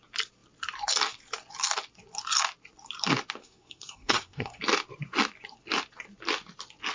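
Close-miked crunching and chewing of a fried tortilla chip, a crisp crunch every half second or so.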